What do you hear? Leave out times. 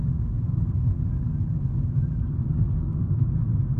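Steady low rumble of a car's engine and tyres heard from inside the cabin while driving along a road.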